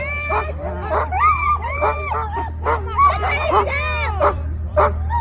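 A team of harnessed husky sled dogs barking, yipping and whining together, with many short, overlapping calls rising and falling in pitch.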